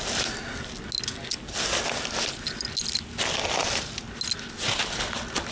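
Plastic trash bags rustling and scraping as a gloved hand rummages through a dumpster, with scattered knocks and a few sharp, light metallic clinks.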